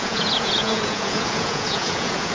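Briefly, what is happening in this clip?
Steady rush of a cascading waterfall.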